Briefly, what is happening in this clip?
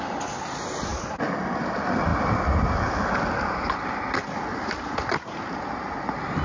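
Skateboard wheels rolling over concrete, with repeated sharp clacks of the board striking the ground.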